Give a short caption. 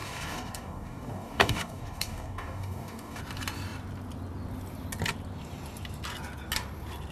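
A few faint metallic clicks and taps of steel tongs against a kamado grill's metal cooking grate as pork shanks are lifted off, spaced irregularly over a low steady background.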